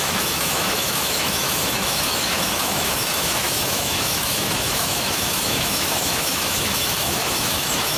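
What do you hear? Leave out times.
Sawmill lumber-handling machinery running: a chain transfer conveyor carrying boards past a fencing and positioning unit, making a steady, dense rattle and clatter with a faint high whine.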